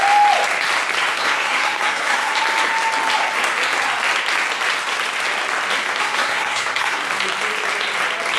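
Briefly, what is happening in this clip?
Small audience applauding steadily.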